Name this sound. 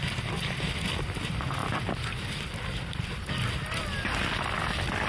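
wind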